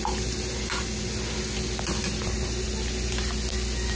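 Metal ladle clinking lightly against a stainless saucepan and a ceramic mug as hot chilate is ladled into the mug: a handful of scattered light clicks over a steady low hum.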